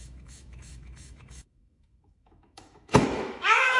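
Aerosol can of fart spray sprayed into a toy air cannon in a quick series of short hisses, about four or five a second, stopping after about a second and a half. After a gap, a single sharp snap about three seconds in, followed by a voice near the end.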